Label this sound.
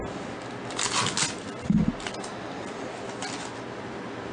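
card pack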